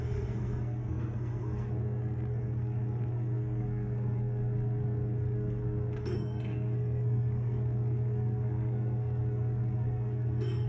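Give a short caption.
Elevator running, heard from inside the cab.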